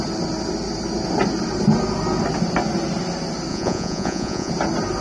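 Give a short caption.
JCB 3DX backhoe loader's diesel engine and hydraulics running steadily as the backhoe digs soil, with a few sharp knocks from the bucket and falling clods.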